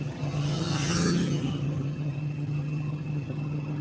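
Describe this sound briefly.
Busy city-street traffic heard from a moving motorbike: a steady engine and road drone, with vehicle horns honking at several points.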